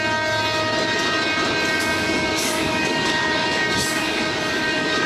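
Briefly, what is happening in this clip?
Passenger coaches rolling past close at speed, a steady rumble of steel wheels on rail with three sharp clacks over rail joints. Under it runs a steady whining tone made of several pitches at once.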